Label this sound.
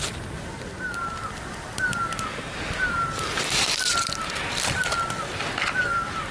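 campfire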